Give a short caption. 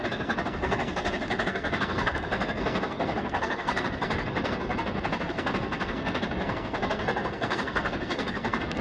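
Steam-hauled train running at speed, heard at an open carriage window as a loud steady rush of wind and wheel noise. Through it runs a dense, rapid clicking: char thrown out of the smokebox of 70013, a BR Standard 'Britannia' 4-6-2, striking the camera.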